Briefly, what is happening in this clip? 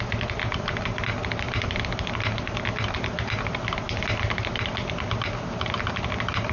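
Typing on a mechanical keyboard with Gateron milky switches in a Tada68 aluminium case, keys clacking in fast continuous runs broken by a few short pauses.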